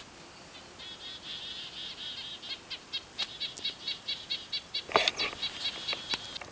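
A small songbird singing a long run of quick, repeated high chirps, which breaks into separate notes about four a second toward the end. A few brief crackles and rustles from footsteps or handling in dry forest litter come a little past the middle.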